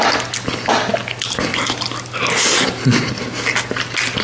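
Close-miked mouth sounds of a man chewing soft braised pig-head meat and rice: wet smacks and small clicks, with a short hiss near the middle.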